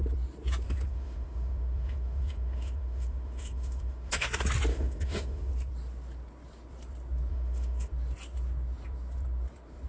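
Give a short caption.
Hands working the pressure regulator on a Husky pancake air compressor: scattered scratching, scraping and clicking of plastic and metal parts as the old regulator cap comes off the brass valve stem and the new regulator is screwed on. A low steady hum runs underneath.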